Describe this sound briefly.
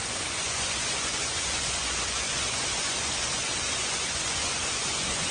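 Heavy rain falling steadily on trees and leafy undergrowth, an even unbroken hiss with no thunder.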